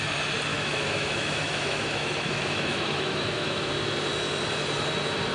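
Radio-controlled model trucks running: a steady, even engine-like drone with a faint high whine over it, unbroken throughout.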